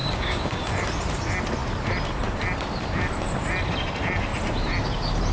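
A duck quacking in an even series of about nine quacks, roughly two a second.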